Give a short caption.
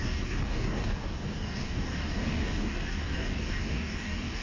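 Wind buffeting the microphone and mountain-bike tyres rolling over a dirt trail, with small rattles and knocks from the bike over the bumps.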